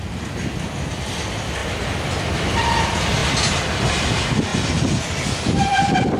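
Freight train's covered hopper cars rolling past, a steady rumble and clatter of steel wheels on rail. Two short high tones sound over it, one about two and a half seconds in and a longer one near the end.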